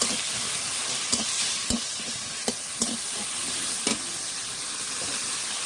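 A masala of coconut, tomato and ginger sizzling in a black kadai as a spatula stirs and scrapes it. A few sharp clicks come from the spatula knocking against the pan.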